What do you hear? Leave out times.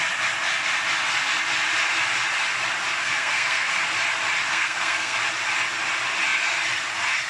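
Water from a handheld shower head spraying onto a silk-screen mesh, a steady hiss. It is the washout stage, rinsing the softened white-glue emulsion out of the stencil so the image opens up in the screen.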